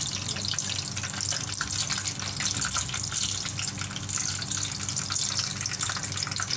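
Battered shrimp deep-frying in hot oil: a steady sizzle with dense crackling, over a low steady hum.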